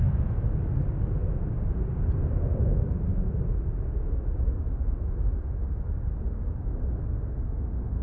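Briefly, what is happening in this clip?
Airbus A320's twin jet engines at take-off thrust during the take-off roll and climb-out.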